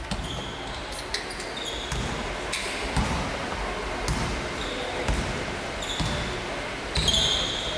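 Basketball being dribbled on a hardwood gym floor, a series of low bounces, with short high squeaks of sneakers on the court, thickest near the end. The sounds carry the echo of a large sports hall.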